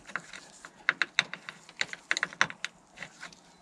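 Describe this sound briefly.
Small irregular clicks and taps.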